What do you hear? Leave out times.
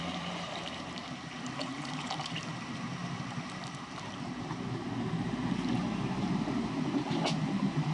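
A small boat's engine running at low throttle.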